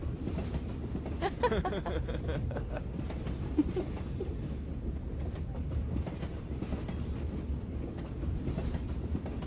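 Metro train running, heard from inside the carriage: a steady low rumble with the clatter of the wheels and a couple of sharp clacks, about one and a half and three and a half seconds in.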